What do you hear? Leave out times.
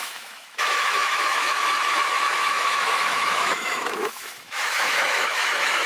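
Battery-powered electric ice auger drilling through lake ice: a steady motor whine over the grinding of the bit cutting ice.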